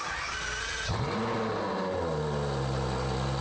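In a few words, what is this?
car engine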